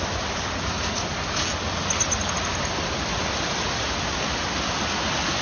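Muddy floodwater rushing down a concrete-block drainage channel: a steady, even rush of water.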